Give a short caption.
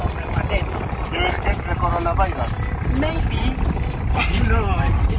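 Cabin noise of a Toyota safari van driving on a dirt track.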